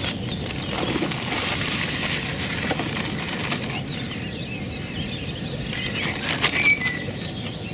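Dry fishing groundbait poured from a plastic packet into a plastic bucket: a rustling, hissing pour for a few seconds, with the packet crinkling and softer handling noises after it.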